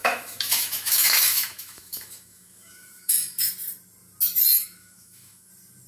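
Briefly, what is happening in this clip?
Kitchen bowls and utensils clinking and scraping on the counter in several short bursts.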